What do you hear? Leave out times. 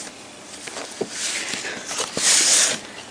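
Cardboard model-locomotive box being picked up and handled: three rustling, scraping swishes with a few light knocks.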